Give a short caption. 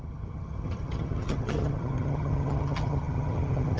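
Farm tractor engine running steadily, heard from the cab.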